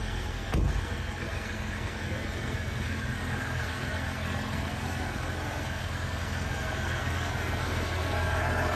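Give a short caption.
The Jeep Grand Cherokee's 3.0-litre V6 turbodiesel engine idling with a steady low hum.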